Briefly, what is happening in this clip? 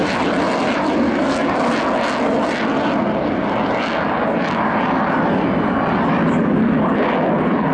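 An F-4 Phantom II's twin J79 turbojets running at high power as the jet climbs away with its gear down.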